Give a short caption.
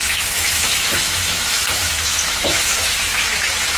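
Chopped carrots, onion, scallion and thyme sizzling in hot oil left from frying fish, the first stage of a gravy, stirred with a slotted spatula with scattered light taps.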